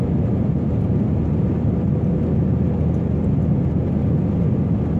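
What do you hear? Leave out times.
Steady cabin noise of a jet airliner in flight: the low rumble of the engines and rushing air heard from inside the cabin, with a faint steady hum over it.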